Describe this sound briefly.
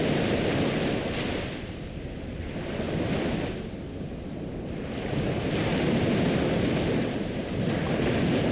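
Ocean surf: waves breaking and washing in.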